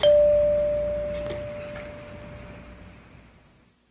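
A single chime struck once, one clear ringing tone that dies away slowly over about three and a half seconds.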